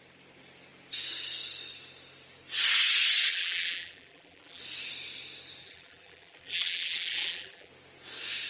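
Slow, heavy breathing close to the microphone: five long breaths, softer and louder ones alternating, each lasting about a second.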